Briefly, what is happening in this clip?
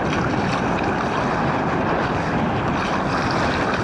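Wind buffeting the microphone over choppy water slapping against a fishing kayak's hull, a steady rushing noise.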